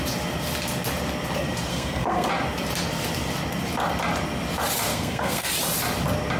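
Knocks and rubbing of plastic tubing being handled: the corrugated hose of a Bain coaxial breathing circuit being checked along its length. The loudest knock comes about two seconds in, with more clatter and rubbing in the second half.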